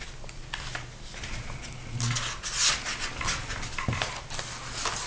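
Loose sheets of paper rustling as they are handled and leafed through: scattered soft crackles and brushes, one a little louder about three seconds in.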